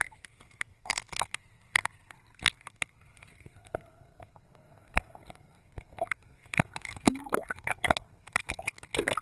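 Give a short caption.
Water gurgling and sloshing around a GoPro in its waterproof housing.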